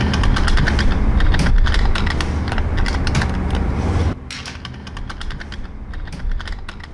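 Small neodymium magnetic balls clicking and snapping against one another as they are handled: a quick, dense clatter of clicks for about five seconds, then sparser, quieter clicks.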